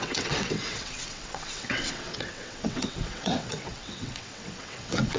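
Tongue-and-groove pliers crimping a retaining clip closed on a drum brake shoe's pivot pin: a few faint metal clicks and ticks. The sharpest click comes about three and a half seconds in, and a short cluster comes near the end.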